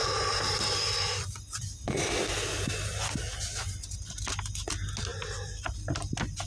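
Paper rustling and crackling as the pages of a worn, water-stained paperback book are handled and turned: a steady rubbing for about the first second and a half, then scattered crackles and ticks.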